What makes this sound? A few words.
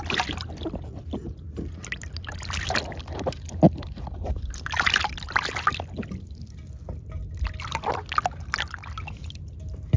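water splashing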